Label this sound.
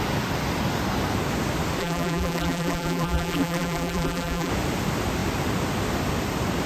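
river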